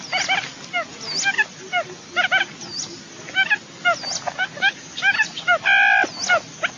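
Barred buttonquail calls played from a decoy recording of the kind used to lure the birds in. Short hooked chirping notes repeat several times a second, with one louder, longer call about six seconds in and a brief dropout just before the end.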